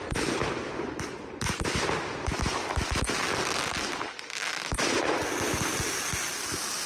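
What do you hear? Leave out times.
Consumer 1.4G aerial fireworks firing in rapid succession: a dense string of launches and bursting bangs.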